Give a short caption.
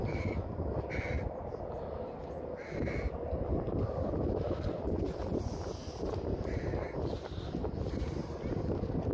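Several short, harsh bird calls, spaced irregularly, over a steady low background rumble.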